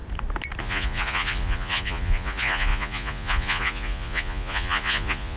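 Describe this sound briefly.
Hiking boots crunching on loose shale scree, irregular steps with many sharp clinks of flat rock fragments knocking together and of a trekking pole tip striking stone.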